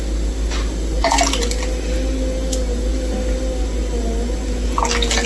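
Ladle knocking against an enamelled pot and a ceramic bowl as thick soup is scooped and poured, with two short clusters of clicks and a little liquid sound, about four seconds apart. A faint steady hum runs underneath.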